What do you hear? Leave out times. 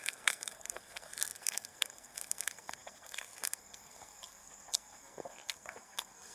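Close-miked eating sounds: wet chewing and lip smacks.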